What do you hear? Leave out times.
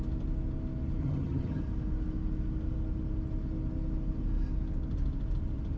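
An engine running at a constant speed: a steady low rumble with an unchanging hum that holds throughout.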